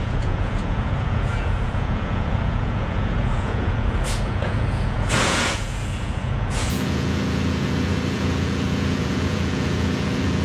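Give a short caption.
Semi truck's diesel engine running steadily while the trailer is rocked back and forth to slide its tandem axles.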